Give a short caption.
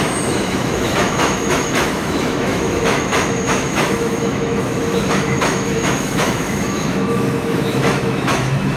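R142-family New York City subway train pulling into the station, its wheels squealing against the rails in long, steady high-pitched tones over the rumble of the cars.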